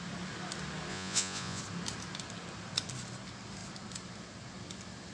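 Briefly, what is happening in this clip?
Plastic sachet of sweetened condensed milk crinkling, with a few sharp crackles as it is squeezed and rolled up to empty it, over a low steady hum.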